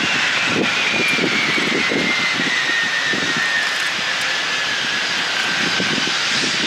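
Jet airliner engines passing: a steady rushing roar with an engine whine that falls slowly in pitch, over irregular low thumps. The sound cuts off abruptly near the end.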